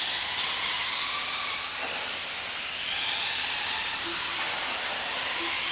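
Electric RC off-road buggies racing, their motors and gearing whining with a pitch that rises and falls as they accelerate and slow through the corners, over a steady hiss.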